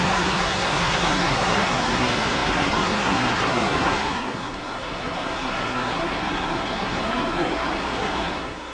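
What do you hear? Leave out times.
Road traffic: a motor vehicle's engine running close by, a steady hum and low rumble that eases briefly a couple of times.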